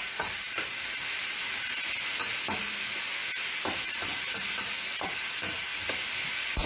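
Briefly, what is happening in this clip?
Beef and vegetable stir fry sizzling in a hot wok while it is stirred and tossed, the utensil scraping and tapping against the pan.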